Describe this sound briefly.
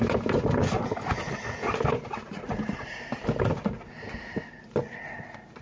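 Irregular rustling, crinkling and clicks of hands opening a mystery toy's packaging close to the microphone.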